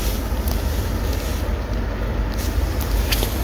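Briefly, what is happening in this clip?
Steady low rumble of the pickup's engine idling, heard from inside the cab, with a few faint clicks.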